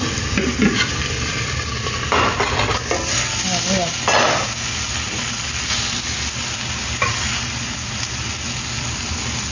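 Chicken drumsticks frying in hot oil in a steel pan, with a steady sizzle. A few short clicks and scrapes from tongs or a utensil against the pans are heard scattered through it.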